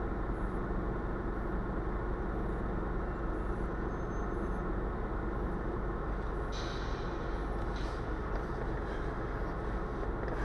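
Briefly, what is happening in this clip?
Steady drone of a car's engine and road noise heard inside the cabin by a dashcam.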